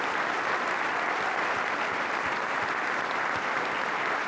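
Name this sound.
applause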